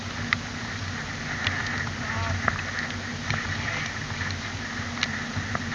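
Multihull sailboat under way: a faint, steady low rumble of wind and water against the hull, with scattered light clicks and taps and one sharper click near the end.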